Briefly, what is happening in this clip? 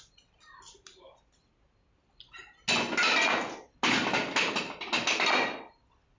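Metal parts of a dismantled loom being handled.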